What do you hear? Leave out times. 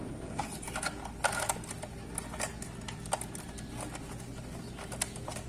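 Handling noises of bare wire ends being pushed and wiggled into the socket holes of a plastic power strip: irregular small clicks and scrapes.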